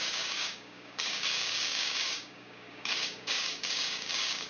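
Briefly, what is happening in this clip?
Electric arc welding on a square-tube steel frame.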